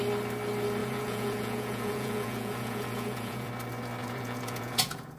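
Metal lathe running with a steady hum while its tool chamfers the edge of a knurled brass knob. About four and a half seconds in, a click as the machine is switched off, and the sound dies away as the spindle stops.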